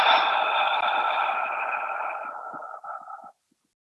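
A long audible breath out through the mouth, lasting about three and a half seconds. It is the exhale of a 'bunny breath' yoga breathing round, which follows three short sniffs in through the nose. It starts strongly, fades a little, and cuts off suddenly.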